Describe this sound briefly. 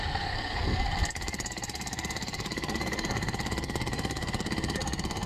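Bosch GSH 11 E electric demolition hammer chiselling into a concrete slab: rapid, steady hammering blows over the motor's whine.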